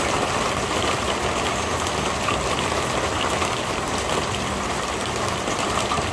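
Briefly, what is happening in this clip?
Steady rain falling on a corrugated metal roof, a dense patter of many small drop ticks.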